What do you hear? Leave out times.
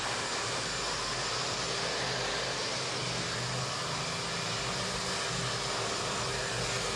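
Handheld hair dryer blowing steadily close to the head while a man's permed hair is blow-dried into shape, a steady hum under the rush of air.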